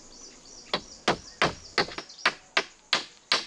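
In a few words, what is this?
hammer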